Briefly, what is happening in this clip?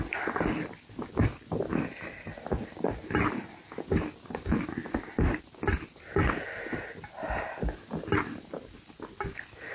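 A person eating rice and potato curry by hand: chewing and wet mouth smacks, with fingers mixing rice on a steel plate.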